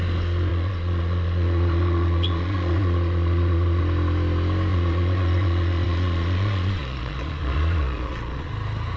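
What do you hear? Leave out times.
Honda Livo's single-cylinder motorcycle engine running under load as the bike climbs a rough hill road.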